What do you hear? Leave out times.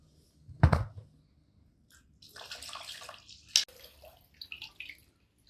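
Water splashing and dripping during food preparation, in short irregular bursts.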